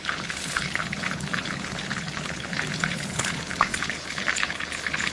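Hot oil in a camp oven sizzling and crackling steadily as a batch of crumbed prawns deep-fries, with a dense patter of small pops.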